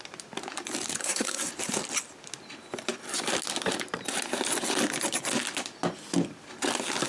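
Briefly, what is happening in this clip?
Clear plastic wrapping crinkling and crackling as hands pull it off a small cardboard box.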